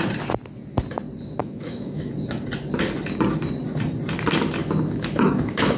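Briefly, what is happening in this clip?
Handling noise of wiring a plastic modular switch board: irregular clicks, taps and scrapes as wires are pushed into the switch and socket terminals and a terminal screw is turned with a small screwdriver, over a faint steady hum.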